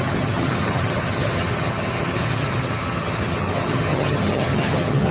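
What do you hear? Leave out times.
Hitachi EX270LC hydraulic excavator's diesel engine running steadily with a deep hum, with a few short knocks as it works in the stone.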